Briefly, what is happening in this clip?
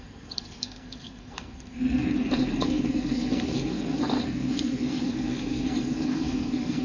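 Metal ladle scraping and clicking against a steel wok as fried rice is stir-fried, over the steady rumble of a gas wok burner.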